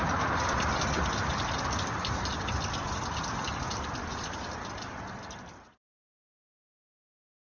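Water trickling and dripping in a leaf-filled curbside gutter by a storm drain, a patter of fine drips that fades steadily and cuts off to silence about five and a half seconds in.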